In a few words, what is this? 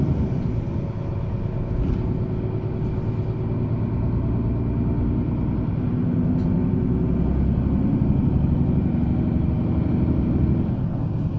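bus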